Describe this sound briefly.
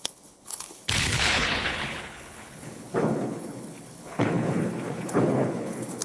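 A series of heavy explosions, like shellfire: four blasts.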